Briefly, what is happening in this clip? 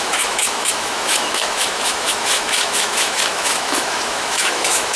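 Stiff paintbrush scrubbing and dabbing gesso over a paper-mache head: a dry, scratchy bristle sound in quick runs of short strokes with brief pauses between them.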